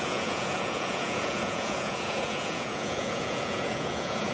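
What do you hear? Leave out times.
Gas burner running steadily under a pot of gun-bluing solution.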